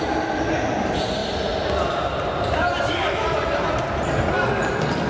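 Live sound of an indoor futsal game in a large, echoing hall: the ball thudding off feet and the wooden floor amid indistinct players' shouts.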